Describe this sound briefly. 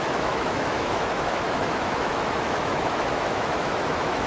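Steady rain falling on a roof, heard from inside the attic under it: an even patter-hiss with no single drops standing out.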